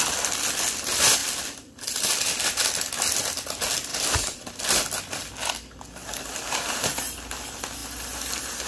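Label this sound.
plastic bag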